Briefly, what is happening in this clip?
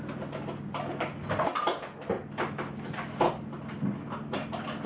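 Irregular light clicks, taps and rattles of hands handling kitchen gear at the counter as an electric hand mixer's cord and beaters are set up, over a faint steady hum.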